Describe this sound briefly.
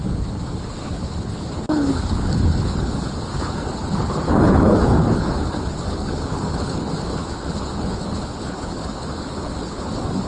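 Steady heavy rain falling on the street and porch during a thunderstorm.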